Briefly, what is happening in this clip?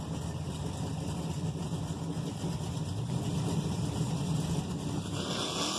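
A 1986 Chevrolet Monte Carlo SS's V8 idling with a steady low rumble.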